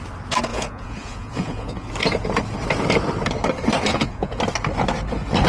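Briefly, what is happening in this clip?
Things being handled and unpacked: packaging rustles, with a scattering of sharp clicks and light knocks.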